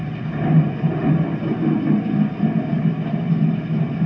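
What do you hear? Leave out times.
Thunderstorm recording played back over a speaker.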